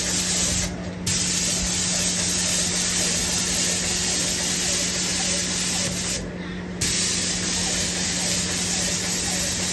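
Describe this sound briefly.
Airless putty sprayer gun hissing as it sprays putty onto a wall.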